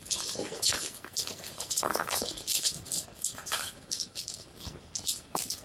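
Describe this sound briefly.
A ribbon cat teaser toy being swished through the air and dragged across a foam floor mat, giving many short, irregular rustles and swishes.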